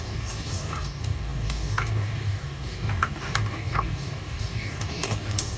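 Scattered light clicks and taps as an ignition coil and an inductive spark tester are handled in the engine bay, over a steady low hum.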